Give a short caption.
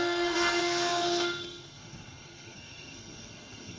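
CNC router spindle whining at a steady high pitch while its bit cuts into a wooden door panel, with a hiss of cutting.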